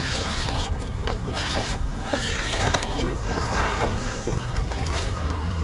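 Spinning reel being cranked as a hooked sheepshead is reeled up beside a small skiff, a mechanical whirring that comes and goes, over water lapping against the hull and a steady low wind rumble.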